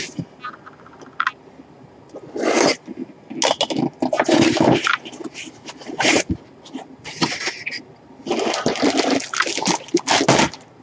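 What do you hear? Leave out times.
Cardboard box being opened by hand: the lid scraping and sliding off, with scattered knocks and rubs of cardboard.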